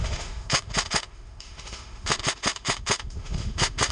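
Airsoft gunfire: about a dozen sharp single shots fired in quick, uneven runs.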